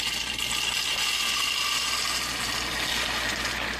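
Whole coffee beans poured from a bag into the bean hopper of a Breville espresso machine, a dense steady rattle of beans hitting the hopper and each other that starts suddenly just after the start.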